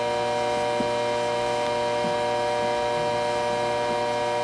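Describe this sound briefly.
Electric train's onboard electrical equipment humming steadily while it stands still: a continuous electrical hum made of several steady tones, with no wheel or motor noise.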